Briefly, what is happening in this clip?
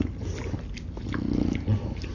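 Juliana mini pig eating ice cream off a spoon: wet smacking and chewing clicks, with three short low grunts.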